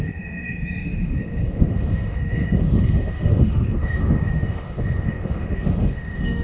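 Electric motor and propeller of a Flex Innovations RV8 G2 60E radio-controlled plane in flight overhead: a steady, thin high whine that drifts slightly in pitch as the plane moves. Gusting wind on the microphone makes a louder low rumble underneath.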